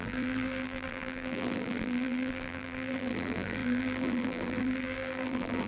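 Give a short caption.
Black & Decker GrassHog corded electric string trimmer running with a steady high whine.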